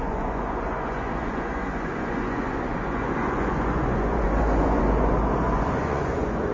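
A vehicle passing out of sight, a steady rushing noise that swells slowly to its loudest about four and a half seconds in and then fades.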